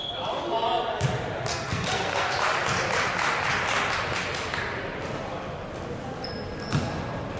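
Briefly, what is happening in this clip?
Basketball game on a wooden gym floor: the ball bouncing repeatedly, sneakers squeaking in short high chirps now and then, and players' voices, all echoing in a large hall.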